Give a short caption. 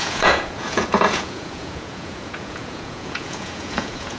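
Metal clicks and clanks from the opened gearbox of a 1981 Yamaha SR250 as it is shifted through the gears by hand while a shaft is turned.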